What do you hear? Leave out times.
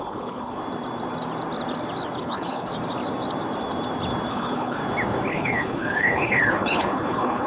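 A pair of English Electric Class 50 diesel locomotives, each with a 16-cylinder engine, approaching at the head of a passenger train, their sound growing steadily louder.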